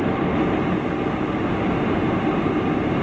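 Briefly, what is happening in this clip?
Steady cabin noise inside a four-engined Boeing 747 taxiing, its engines at idle: an even rumble and hiss with faint steady tones running under it.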